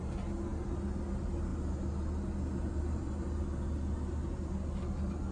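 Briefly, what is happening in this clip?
Steady cabin drone of a Boeing 737-900 in flight: a deep, continuous rumble of engines and airflow.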